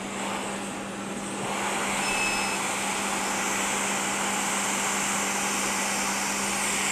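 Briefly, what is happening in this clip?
Hot air rework station blowing steadily.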